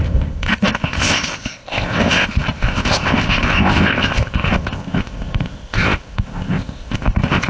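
Irregular rustling, clicks and crackles inside the cabin of a Cirrus SR22 hanging under its CAPS parachute, with no engine or propeller sound: the engine is shut down and the propeller has stopped.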